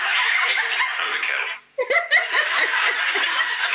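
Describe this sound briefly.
A theatre audience laughing at a stand-up one-liner.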